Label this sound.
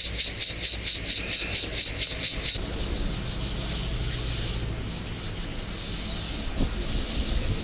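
coffee beans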